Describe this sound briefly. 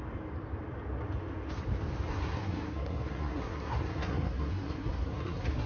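Riding in an open-sided golf-cart-style shuttle: a steady rumble of wind on the microphone and road noise as the cart drives along.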